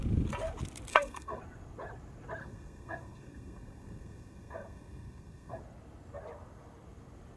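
A sharp click about half a second in, then a string of short animal calls, roughly one every half second to a second.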